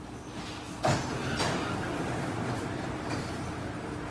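Sliding passenger doors of a Kawasaki–CRRC Qingdao Sifang CT251 metro train opening at a station stop: a sudden clunk about a second in, then the doors running open over a steady hum.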